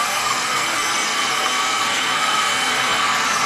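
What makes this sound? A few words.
heat gun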